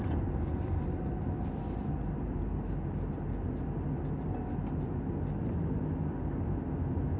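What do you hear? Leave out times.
Steady road and engine noise of a car driving at speed, heard from inside the cabin.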